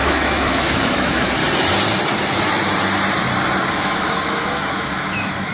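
Heavy diesel lorry hauling an excavator on a low-loader trailer, its engine humming steadily under tyre and road noise as it drives along the road. The engine note shifts slightly about one and a half seconds in and the sound eases a little toward the end.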